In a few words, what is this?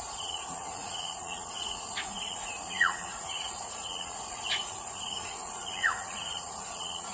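animal calls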